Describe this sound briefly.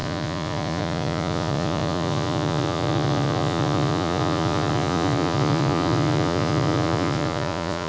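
Lincoln 1132 conveyor pizza oven running.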